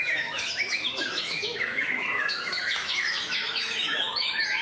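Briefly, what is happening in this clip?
White-rumped shama (murai batu) singing a continuous stream of fast, varied whistled and chattering phrases, without a pause.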